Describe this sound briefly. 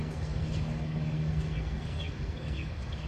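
Small bird chirping in a run of short, repeated high notes, over a low rumble.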